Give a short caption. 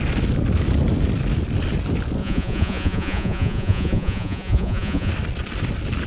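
Mountain bike descending a dirt and gravel trail, heard from an action camera riding along: heavy wind buffeting on the microphone over the crunch of the tyres and the rattle of the bike.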